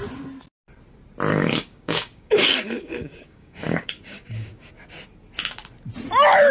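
A puppy vocalising: several short, rough, noisy blasts, then a wavering whine that rises and falls, about six and a half seconds in.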